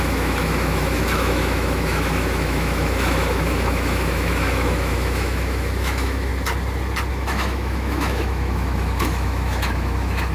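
A motor engine running steadily with an even low drone. It is most likely the site machinery of a road concrete pour, with scattered sharp knocks and clicks over it.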